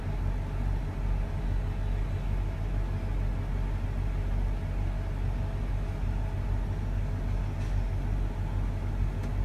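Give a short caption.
Steady low mechanical hum, like a motor or appliance running, unchanging throughout.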